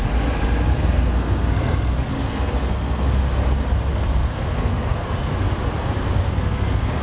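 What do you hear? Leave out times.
City street traffic: cars, vans, a bus and a motorcycle driving past, a steady rumble of engines and tyres.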